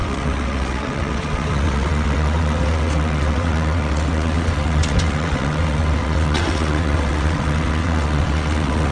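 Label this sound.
crane engine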